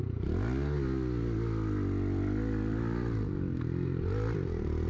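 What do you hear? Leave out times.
Kawasaki KLX110 pit bike's small single-cylinder four-stroke engine being ridden, its revs rising and falling again and again with throttle and gear changes. Rattles and knocks from the bike come over the rough trail.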